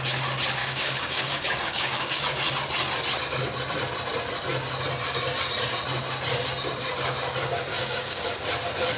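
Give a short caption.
A hand tool scraping rapidly back and forth over a heavily rusted steel knife blade, knocking off flaky surface rust.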